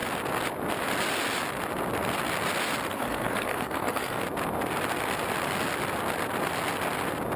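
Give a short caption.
Steady rush of wind over the onboard GoPro's microphone on an X8 FPV plane in flight, loud and unbroken.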